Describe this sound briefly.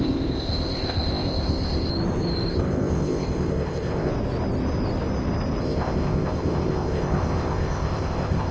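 Sea-Doo FishPro Trophy jet ski running at speed on the water.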